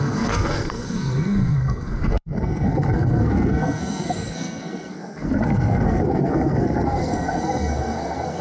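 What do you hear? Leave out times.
Scuba diver breathing through a regulator underwater.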